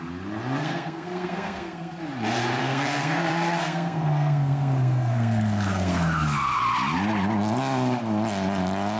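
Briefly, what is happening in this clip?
Suzuki Swift rally car's engine revving hard through the gears through a series of bends, its pitch climbing and dropping sharply with each shift and lift.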